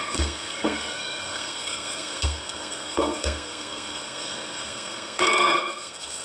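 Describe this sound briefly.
Hands working a round of bread dough on a work surface: scattered soft taps and knocks.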